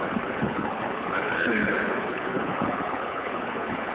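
Steady hiss of background noise, with one brief sound whose pitch falls, about one and a half seconds in.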